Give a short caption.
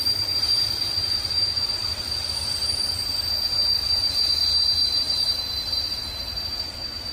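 Freight train of tank wagons and hopper wagons rolling past behind an electric locomotive.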